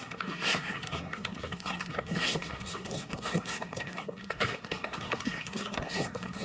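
A dog eating kibble soaked in water from a glass bowl: irregular wet chewing and smacking with sharp clicks, a little louder about a second in and again near the middle.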